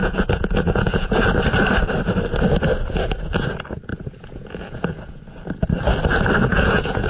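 Stand-up paddle strokes: the paddle blade dipping and splashing water close to the microphone, in two bouts, a longer one of about four seconds and a shorter one from about six seconds in.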